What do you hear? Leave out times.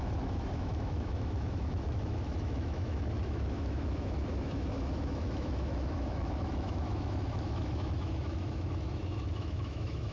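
Class 33 'Crompton' diesel locomotives working a train, their Sulzer engines giving a loud steady drone with a heavy low rumble.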